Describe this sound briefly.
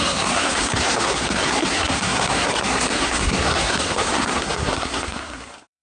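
Rain falling.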